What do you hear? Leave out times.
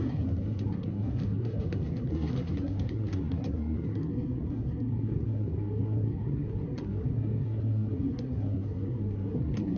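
Bus engine and road rumble heard from inside the passenger cabin while under way, the engine's pitch drifting up and down as the bus changes speed.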